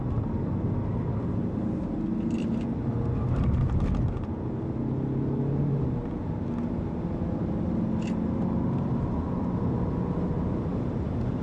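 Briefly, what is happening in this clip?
Inside the cabin of an Audi A4 2.0 TDI 170 hp driven hard on a race track: the four-cylinder turbodiesel pulls through the gears, its pitch rising slowly and dropping at each change, over steady road and wind noise. A few sharp clicks come through.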